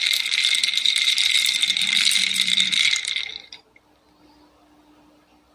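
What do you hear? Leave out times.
Metal straw stirring ice in a glass mason-jar mug.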